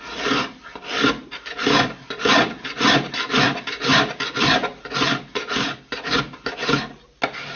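Steel card scraper pushed in quick strokes along a white oak tabletop, about two strokes a second, shaving off the old gummy finish and smoothing the wood after hand-planing. Near the end the strokes give way to a steadier rub of about a second and a half.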